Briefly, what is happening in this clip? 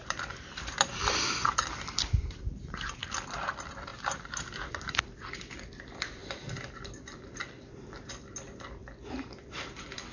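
A puppy eating out of a metal bowl.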